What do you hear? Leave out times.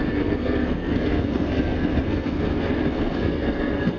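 English Electric DM/D class electric multiple unit running, heard from inside the car: a steady loud rumble of wheels on the track with a constant hum.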